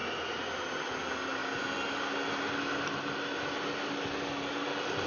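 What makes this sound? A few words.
hand mixer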